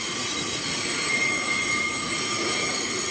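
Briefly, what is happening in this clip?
Narrow-gauge gypsum hopper wagons rolling slowly past, with a steady high squeal from the wheels over the rumble of the train.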